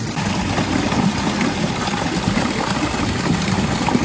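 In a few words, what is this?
waterfall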